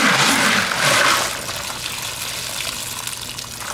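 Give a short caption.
Rinse water being swirled and poured off a heavy container of washed brass cartridge cases, the metal cases rattling and clinking as the water runs out. It comes in spells.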